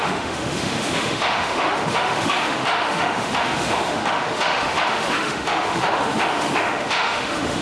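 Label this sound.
packaging machine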